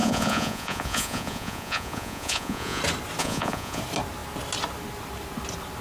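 A string of about nine irregular light clicks and taps from hands working a circuit board and test clip on a wooden bench.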